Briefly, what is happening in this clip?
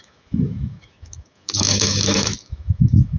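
Arc welding on a steel gate frame with a transformer stick welder.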